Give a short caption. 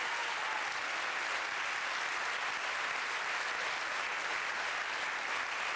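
Large audience applauding steadily during a stage curtain call.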